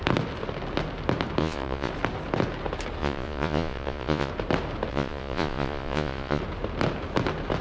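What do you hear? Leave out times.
Fireworks display going off: a dense, continuous crackle of many small bangs and pops, with louder reports scattered among them.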